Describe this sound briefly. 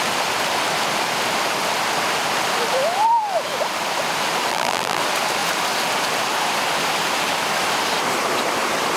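Steady rushing of a rocky stream and waterfall, an even water noise throughout.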